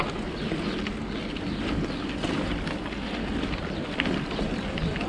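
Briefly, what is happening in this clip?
Riding a bicycle with a chest-mounted camera: steady wind and rolling noise with scattered small clicks and rattles.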